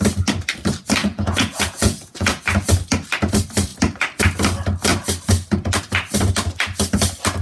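Rapid, irregular tapping of sticks on the plastic lid of a bucket-shaped stool played as a drum by two players at once.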